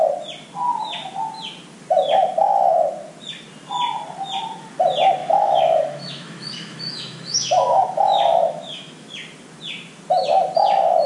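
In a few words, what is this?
dove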